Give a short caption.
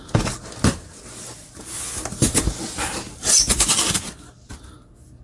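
A cardboard box being slit open and its taped flaps pulled apart, with short scrapes, clicks and a tearing burst.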